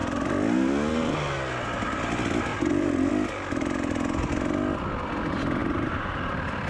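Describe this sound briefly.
Enduro dirt bike engine running under the rider, its revs rising and falling with the throttle over rough trail, with the bike rattling over bumps.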